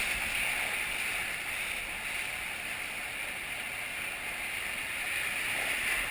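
Whitewater rapids rushing steadily around an inflatable raft running through them.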